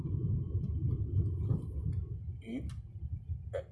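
Car cabin road and engine noise while driving, a low rumble that eases off after about two and a half seconds, with a few faint voice sounds near the end.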